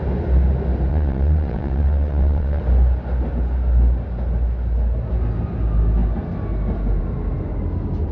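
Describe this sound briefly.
A 1965 ASEA M28 tram running on its rails, heard from inside the passenger car: a steady loud rumble of wheels and running gear with a faint whine.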